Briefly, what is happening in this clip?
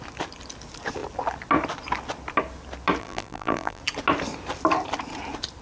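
A person eating curry and rice close to the microphone: chewing and crunching bites, with many short clicks scattered through.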